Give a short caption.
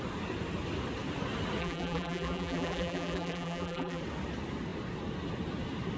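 Ocean surf breaking and churning around pier pilings: a loud, steady rumble with no distinct single crashes.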